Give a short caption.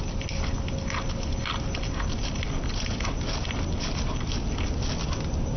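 Skinny pig (hairless guinea pig) chewing hay: a long run of small, quick crunches and clicks.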